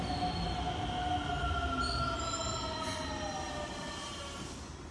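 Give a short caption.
Keikyu 800-series six-car electric train pulling out and moving away.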